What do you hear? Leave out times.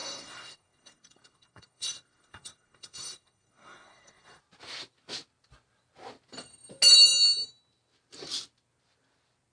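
A 12 mm wrench working the bolts of a motorcycle's shorty exhaust.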